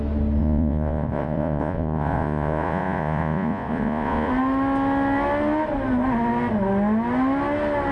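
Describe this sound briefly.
Toyota AE86 drift car's engine heard from inside the cabin, revving hard, its pitch rising and falling again and again as the throttle is worked through a drift.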